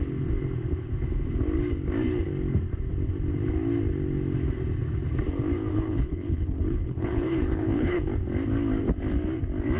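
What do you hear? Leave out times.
Race ATV engine at full effort, its pitch rising and falling as the throttle is worked over rough dirt trail. Clatter and knocks from the quad's chassis and suspension over the bumps come through on top.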